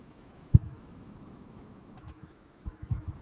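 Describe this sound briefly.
Irregular soft clicks and low thumps of computer mouse and desk handling, heard faintly through a video-call microphone.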